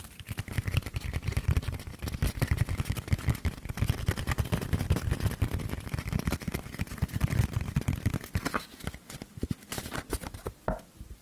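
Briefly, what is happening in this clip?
Close-up hand and paper sounds: a sheet of paper rustled and crinkled between the fingers.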